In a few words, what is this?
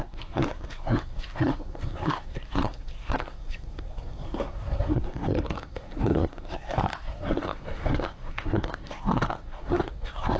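ice chewing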